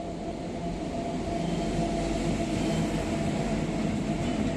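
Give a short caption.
Local passenger train pulling into a station.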